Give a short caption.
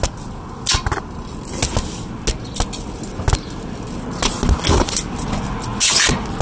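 Handling noise from the recording phone: irregular clicks and knocks with short scraping rubs.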